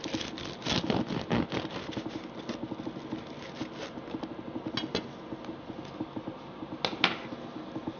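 Serrated bread knife sawing through the crisp crust of a salt bread roll, a dense run of crackling crunches from about half a second to one and a half seconds in, then lighter scraping strokes. Near the end a sharp metal clack as the knife and tongs are set down on the cutting board.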